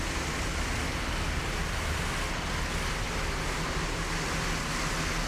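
Many bus diesel engines idling together in a ferry's enclosed vehicle deck: a loud, steady rumble with a low hum and a hiss of noise over it.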